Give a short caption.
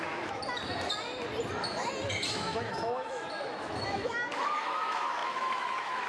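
Basketball game sound in a gym: a ball bouncing on the hardwood, short squeaks from sneakers on the court, and a steady wash of crowd voices echoing in the hall.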